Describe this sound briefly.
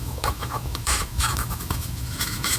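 Hands handling a small plastic smart speaker and its packaging: scattered light clicks and rustles.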